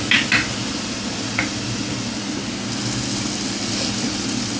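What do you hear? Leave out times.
Besan (gram-flour) boondi drops deep-frying in hot oil, a steady sizzle. A few sharp clicks stand out above it.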